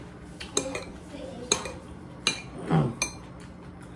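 Metal fork and spoon clinking against a ceramic dinner plate while eating, about six separate sharp clinks spread over a few seconds.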